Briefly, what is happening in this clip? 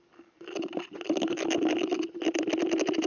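A small hand carving gouge cuts and scrapes into a wooden relief in quick, short strokes.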